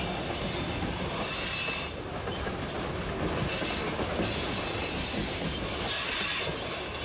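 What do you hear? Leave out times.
Freight wagons (grain hoppers and open-top gondolas) rolling past: a steady rumble of steel wheels on rail with irregular clanks and clatter, and a short high-pitched wheel squeal that comes and goes several times.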